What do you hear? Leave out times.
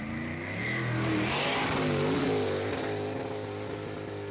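A hill-climb race car accelerating past on a gravel road. Its engine revs up and down.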